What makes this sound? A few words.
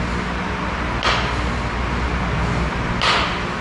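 breathing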